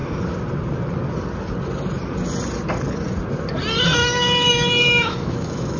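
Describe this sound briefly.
Kitten mewing.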